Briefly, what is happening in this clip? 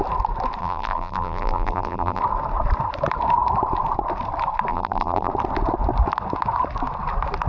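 Water sloshing and gurgling close to the microphone, with many small splashes and knocks.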